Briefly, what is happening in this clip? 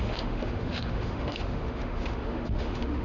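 Close-miked biting into and chewing crispy Jollibee Chickenjoy fried chicken: irregular crackles of the breaded skin crunching between the teeth.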